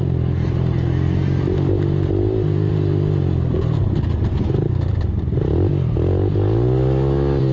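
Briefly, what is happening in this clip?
Race ATV's engine, heard from the rider's own machine, revving up and dropping back again and again as it accelerates, shifts and slows along a rough cross-country trail.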